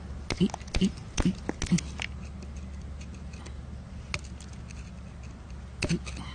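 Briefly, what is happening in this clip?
Flat metal chisel tip tapping and picking at wet, crumbly sandy rock.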